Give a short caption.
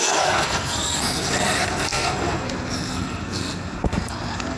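Brushless electric motor of an RC crawler truck whining as it speeds away on a wet road, with tyre noise.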